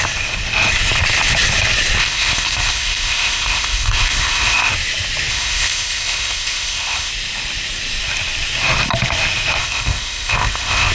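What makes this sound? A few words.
skis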